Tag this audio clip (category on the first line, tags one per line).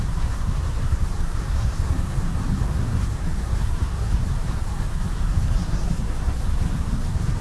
Soundscapes > Nature
nature
alice-holt-forest
raspberry-pi
soundscape
field-recording
phenological-recording
natural-soundscape
meadow